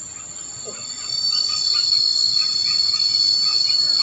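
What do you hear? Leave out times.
Forest insects calling in a steady high-pitched drone.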